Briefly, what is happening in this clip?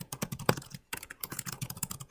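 Typing on a computer keyboard: a fast, faint, irregular run of key clicks with a few brief pauses between bursts.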